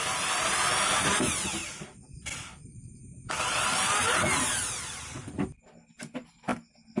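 Hand-held electric drill boring bolt holes through a black plastic lid, in two runs of about two seconds each with a short blip between. A few light clicks and taps follow near the end.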